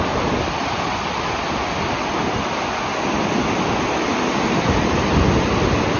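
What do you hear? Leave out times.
Fast mountain river rushing over boulders, a steady whitewater noise with wind buffeting the microphone.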